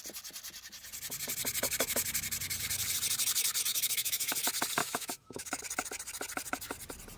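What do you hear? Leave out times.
Hand sanding of a wooden axe handle.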